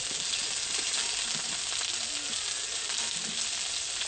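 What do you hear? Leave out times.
Pork belly and asparagus rolls sizzling on a grill plate over a cassette gas stove: a steady frying hiss.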